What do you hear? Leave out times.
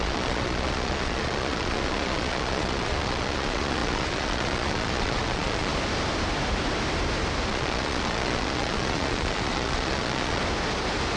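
Snoqualmie Falls in flood, a huge volume of water falling and crashing into the plunge pool as a steady, dense rush of water noise.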